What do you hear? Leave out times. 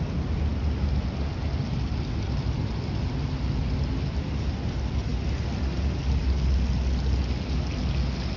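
Steady rushing and splashing of water from a rooftop pool's water feature, with a low rumble underneath throughout.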